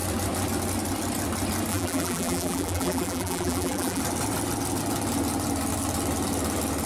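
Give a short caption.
V8 engine of a Chevy Vega wagon drag car running steadily as the car rolls forward.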